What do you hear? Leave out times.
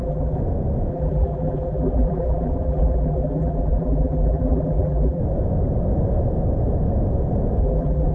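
DAF XF 106 truck with its 10.8-litre, 440 hp engine, driving on the highway: a steady low rumble of engine and road noise heard from the cab, with no change through the stretch.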